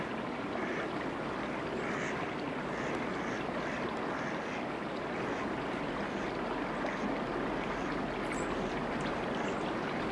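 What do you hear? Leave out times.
Steady rush of flowing river water.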